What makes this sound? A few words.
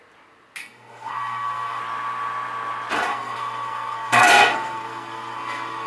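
pump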